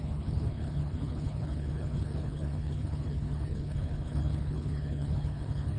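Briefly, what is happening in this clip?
Heavy diesel truck engine running steadily under way, heard from inside the cab as a constant low drone mixed with road noise.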